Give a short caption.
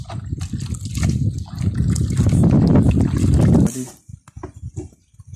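Hands squeezing and mashing banana fruit and peels in water in a metal basin.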